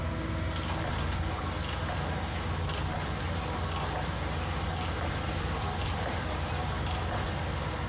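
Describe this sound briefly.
Sunnen honing machine running as it hones a small-block Chevrolet cylinder.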